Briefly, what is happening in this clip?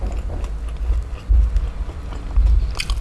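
Close-miked mukbang eating: steady chewing with sharp crunches at irregular intervals from biting into crispy lechon kawali (deep-fried pork belly).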